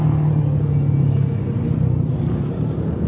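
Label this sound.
vehicle engine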